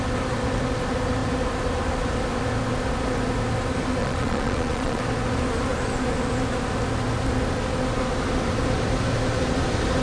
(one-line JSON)
{"title": "Ruše, Slovenija - flies", "date": "2012-07-08 15:00:00", "description": "flies in the woods", "latitude": "46.50", "longitude": "15.44", "altitude": "1020", "timezone": "Europe/Ljubljana"}